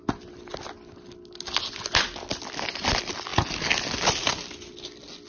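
Clear plastic shrink wrap being torn and crumpled off a DVD case: dense crinkling and crackling, busiest from about two seconds in, after a single sharp click at the start.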